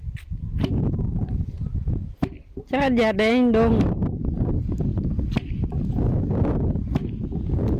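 A long wooden pestle pounding into a tall wooden mortar, struck down again and again to pound grain, each stroke a sharp knock. A voice calls out briefly about two and a half seconds in.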